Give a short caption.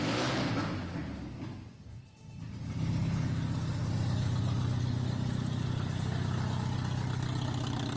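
Audi A4 B6 2.0 ALT inline-four petrol engine running.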